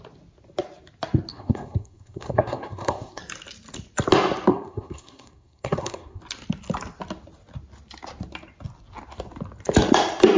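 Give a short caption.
Slime being squeezed from a plastic squeeze bottle and pressed and stretched by hand in a bowl of other slimes: irregular sticky squelches, pops and clicks.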